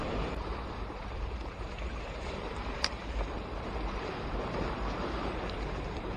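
Sea waves washing against concrete breakwater blocks, with wind buffeting the microphone as a low rumble. A single sharp click comes about three seconds in.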